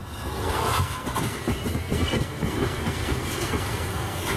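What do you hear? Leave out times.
Coal gondola cars of a freight train rolling past close by: a steady heavy rumble of steel wheels on rail, with repeated clacks as the wheels cross rail joints and a few brief faint wheel squeaks.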